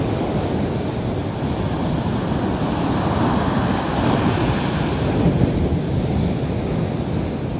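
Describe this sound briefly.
Sea waves breaking on the shore.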